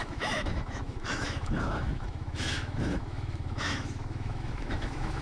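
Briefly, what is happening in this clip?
Suzuki Van Van 125's single-cylinder four-stroke engine running steadily at low revs as the motorcycle rolls slowly along a muddy trail, with several brief splashes and scrapes from the tyres in the mud.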